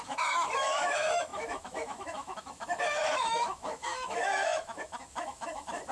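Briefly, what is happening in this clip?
Several chickens clucking continuously, with many short calls overlapping one another.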